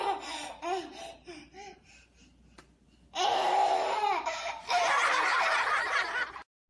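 A baby laughing in short repeated bursts, with a pause of about a second and a half. The laughter then grows louder and breathier near the end and cuts off suddenly.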